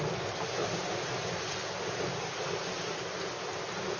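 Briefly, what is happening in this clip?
Steady rush of wind and water as a Class 9.50 sailboat sails through rough, whitecapped sea: wind buffets the microphone and the sea washes along the hull, with a few faint knocks from the boat.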